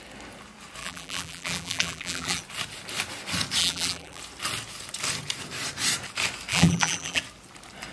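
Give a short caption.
Cleaver slicing beef omasum tripe into shreds on a thick wooden chopping block: a fast run of knife strokes tapping the board, with a few heavier thuds of the blade on the wood.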